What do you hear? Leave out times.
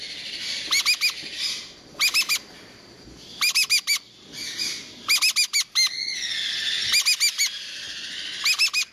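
A 13-day-old Meyer's parrot chick calling: bursts of short, rapid, high-pitched peeps, alternating with longer rasping calls, repeated over and over with brief pauses.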